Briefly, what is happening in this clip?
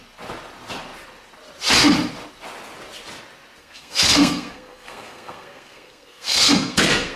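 Dropping hammer-fist and knee strikes landing on a padded car tyre on the floor.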